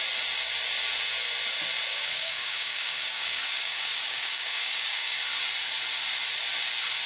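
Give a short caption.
Steady hiss of a high-voltage discharge setup running: an evacuated tube with magnet electrodes, glowing purple.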